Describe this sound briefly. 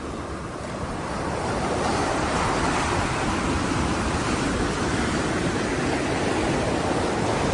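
Sea surf washing onto a sandy beach.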